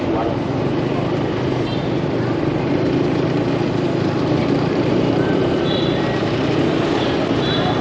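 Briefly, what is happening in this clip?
Motorbike engine running steadily while riding down a city street, with road and wind noise at an even level.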